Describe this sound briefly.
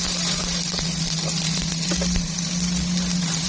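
Egg and tomato omelette sizzling in oil in a frying pan, a steady hiss throughout. Scattered light taps and scrapes of a plastic spatula against the pan, over a steady low hum.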